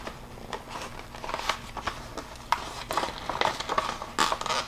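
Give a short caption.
Paper mailing envelope being torn and pulled open by hand: scattered rustling, crinkling and short tearing sounds.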